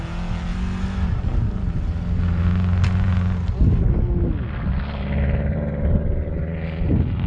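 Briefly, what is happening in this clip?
Rallycross car engine revving hard as the car slides on snow, its pitch climbing and falling again and again as the driver accelerates, lifts and shifts.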